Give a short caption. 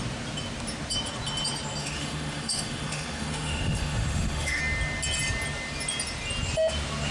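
Wind chimes ringing irregularly: scattered high, briefly held notes.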